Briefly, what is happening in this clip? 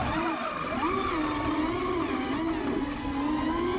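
Brushless electric motors whining at speed, their pitch rising and falling as the throttle changes, over a constant low rumble.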